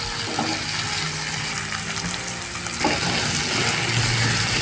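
Chopped onion and tomato sizzling in oil in a nonstick kadai while a spatula stirs and scrapes through them, with a sharper scrape about three seconds in.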